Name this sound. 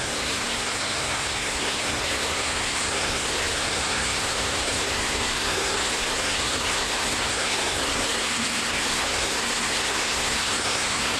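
stream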